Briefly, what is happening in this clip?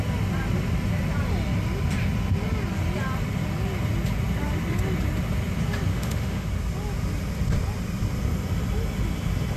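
Steady low rumble inside the cabin of a Boeing 737-700 on the ground, with faint murmuring voices of other passengers.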